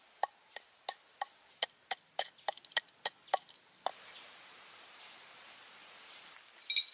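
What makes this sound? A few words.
mortar and pestle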